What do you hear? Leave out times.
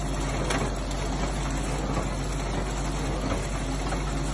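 International Harvester McCormick 55W Electrall baler running, driven by its electric motor: a steady mechanical hum with a light clatter.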